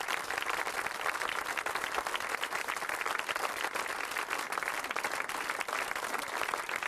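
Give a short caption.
Audience applauding: dense, steady clapping that holds at an even level throughout.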